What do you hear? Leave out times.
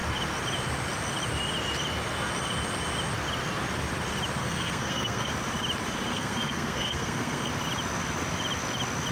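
Forest ambience: a high, steadily pulsing insect chirp, over a low rumble and the footsteps of someone walking along the road.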